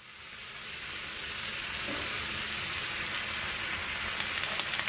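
Carne asada, onions and jalapeños sizzling on a countertop griddle: a steady hiss that fades in over the first second, with a few faint crackles near the end.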